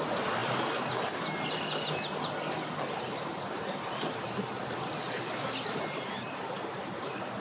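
175 hp outboard motor running in gear at low speed, pushing a bass boat up onto its trailer, with water churning at the stern; a steady rumble that holds throughout.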